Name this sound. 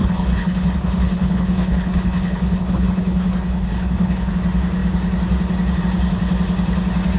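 locomotive engine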